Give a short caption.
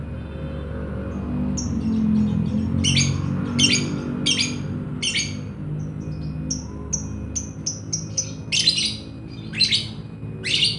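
Lovebird chirping.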